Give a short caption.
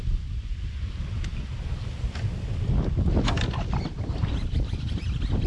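Wind buffeting the microphone: a low, gusty rumble that grows louder over time.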